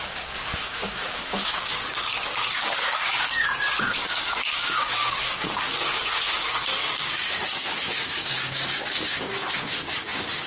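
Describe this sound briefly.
Hand-stripping and sanding of old wooden furniture: rasping scraping and scrubbing strokes.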